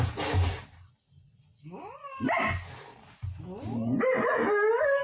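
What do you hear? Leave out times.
Husky-type dog vocalizing.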